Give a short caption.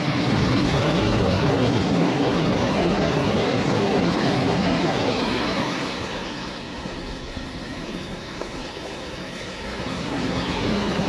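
Sea surf breaking and washing up a sand beach. It swells and fades in three long surges.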